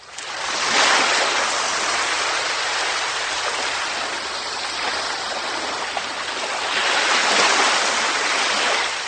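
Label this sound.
ocean waves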